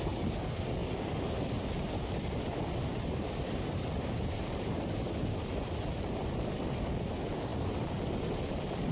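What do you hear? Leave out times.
Steady rush of wind and the running noise of a moving passenger train, heard from an open carriage window with wind on the microphone.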